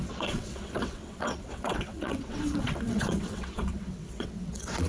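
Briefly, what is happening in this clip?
A person eating fast food up close to the microphone: faint, irregular biting, chewing and crunching.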